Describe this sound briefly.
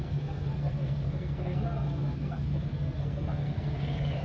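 A steady, low hum of an idling car engine that does not change, with people talking over it.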